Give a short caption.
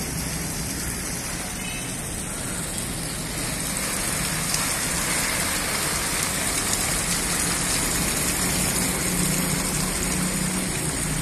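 Water from a hose spraying onto tree foliage.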